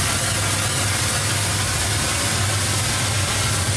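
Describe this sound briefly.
Doff superheated steam cleaner's lance spraying near-boiling water onto patio slabs: a loud, steady hiss, with a low steady hum underneath.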